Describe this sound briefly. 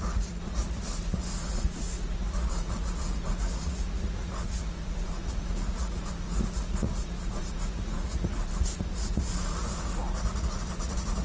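Graphite pencil scratching on drawing paper in runs of quick short strokes as it hatches shading. A steady low hum runs underneath.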